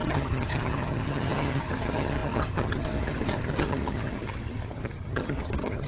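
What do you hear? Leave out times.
Mountain bike descending a rocky dirt trail: a steady low rumble of wind buffeting the microphone and tyres rolling over dirt, broken by frequent small clatters and knocks as the bike rattles over rocks.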